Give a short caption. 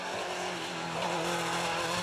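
BMW E36 hillclimb race car engine running hard at high revs through the bends, its pitch rising and dipping as the driver accelerates and shifts.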